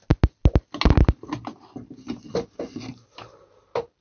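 Handling noise as the halves of a 3D-printed plastic engine crankcase are pulled apart: a run of sharp clicks and knocks, loudest in a cluster about a second in, then softer clicking and scraping of plastic parts.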